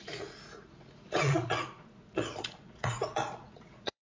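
A woman coughing several times in short, loud bursts while eating spicy seafood; the sound cuts off suddenly near the end.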